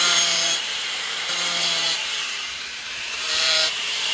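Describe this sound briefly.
Makita handheld diamond-blade cutter running and grinding into the pool's edge to cut score lines, so that the AC3 tile mortar grips better.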